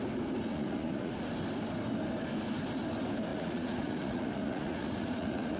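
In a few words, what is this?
train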